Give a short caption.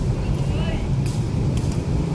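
A kicked shuttlecock passed back and forth in a rally.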